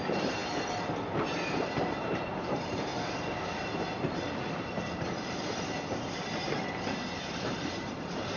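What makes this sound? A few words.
train coaches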